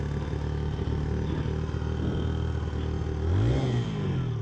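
Single-cylinder dual-sport motorcycle engine idling steadily just after it was cranked into life. About three and a half seconds in it gives one brief rev that rises and falls.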